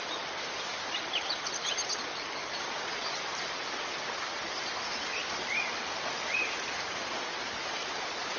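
Steady rush of falling water with birds chirping now and then, a quick run of chirps about a second before the end.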